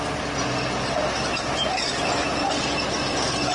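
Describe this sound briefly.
Old Komatsu bulldozer working: its diesel engine runs steadily under load.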